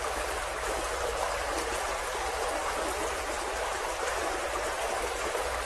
Lithuania, Radeikiai, river in the tube
small river in the tube under the road. some low tones heard - its traffic of distant magistral road